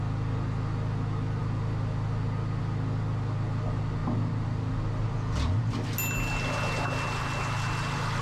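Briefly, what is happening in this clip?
Drain-jetting unit's engine running steadily while it drives a high-pressure water jet through a just-cleared manhole outlet.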